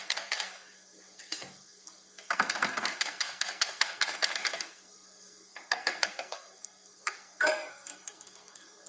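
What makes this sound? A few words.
spoon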